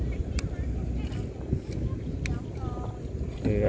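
Low, steady rumble of a small wooden boat under way on the river, with a few faint clicks. A voice starts speaking near the end.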